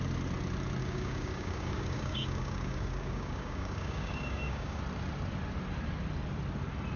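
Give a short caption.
Road traffic.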